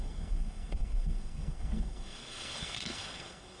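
A low rumble with soft knocks for about two seconds, then a brief hiss and a single sharp click about three seconds in.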